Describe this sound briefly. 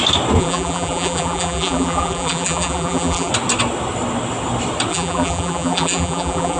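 Hand tools clicking and tapping against metal on a vehicle's underside, about fifteen sharp irregular clicks over a steady low hum.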